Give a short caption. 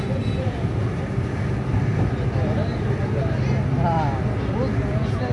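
Electric countertop blender motor running as it mixes cold coffee.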